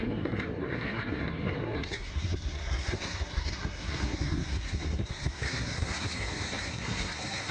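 Wind buffeting the microphone over the wash of waves in shallow sea water. About one and a half seconds in, the sound turns brighter and hissier.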